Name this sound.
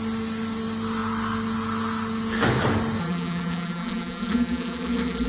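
punch press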